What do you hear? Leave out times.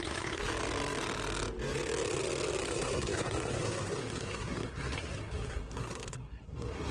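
Chevrolet Silverado pickup's engine held at high revs while it spins doughnuts, the rear tyres spinning and smoking on the pavement.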